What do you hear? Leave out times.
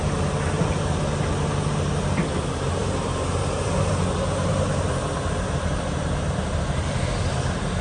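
Komatsu PC360NLC-10 excavator's six-cylinder diesel engine running steadily while the boom, arm and bucket are worked and the upper structure swings.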